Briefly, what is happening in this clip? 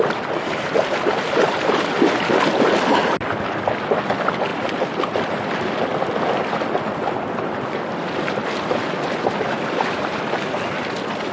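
Shallow river water rushing over rocks, with splashing from a dog wading and lunging after salmon.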